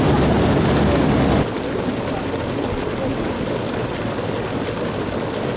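Rushing white water with a rescue jet ski's engine running underneath; it cuts off abruptly about one and a half seconds in, giving way to a quieter steady hiss of water churned by the jet ski's pump.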